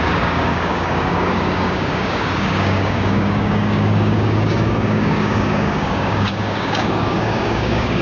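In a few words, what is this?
diesel locomotive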